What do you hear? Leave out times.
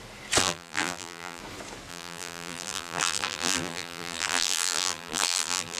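Hands squishing, pressing and stretching slime: irregular sticky squelches with sharp clicking pops and crackles as air bubbles trapped in the slime burst.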